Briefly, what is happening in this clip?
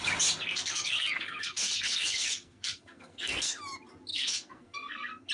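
Budgerigars chattering in breeding-season calls: a fast, overlapping run of chirps, warbles and squawks.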